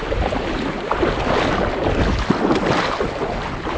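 Calm sea water lapping and sloshing around a wading angler's legs in small irregular splashes, with wind gusting on the microphone.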